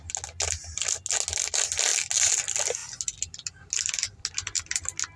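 A small crinkly plastic snack wrapper being handled and squeezed by a small child's hands. There is a dense run of crackles from about one to three seconds in, then scattered single crackles.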